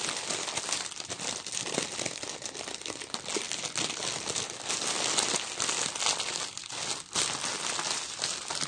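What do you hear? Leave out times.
Clear plastic packaging crinkling as diamond painting kits and small bags of drills are handled.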